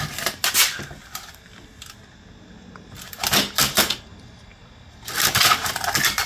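Clusters of light knocks and clatter as a freshly welded steel pallet-buster head is handled and turned over on a plastic folding table: three bursts with quiet between.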